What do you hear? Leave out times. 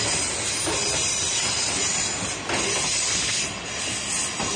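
Former JNR KiHa 28 and KiHa 52 diesel railcars passing close by, running engines and wheels with repeated knocks over the rail joints. The sound is loudest as the cars go by.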